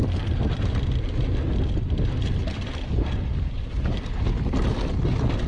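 Mountain bike descending a dirt trail at speed: rumbling wind buffeting on the microphone over tyres rolling on dirt, with constant rattling clatter from the bike over the bumps.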